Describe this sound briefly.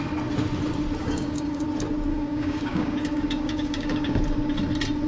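Metal chain and rigging hardware clinking and knocking as chains are hooked onto a big ceiling fan's motor unit.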